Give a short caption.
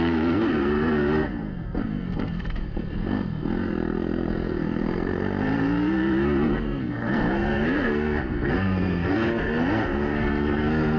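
Yamaha YZ250F four-stroke single-cylinder motocross bike engine revving hard, its pitch climbing and dropping again and again as the throttle opens and closes.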